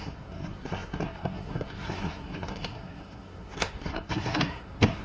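Sheet of notebook paper rustling and crinkling as it is folded and creased by hand, with a few sharper crackles in the second half.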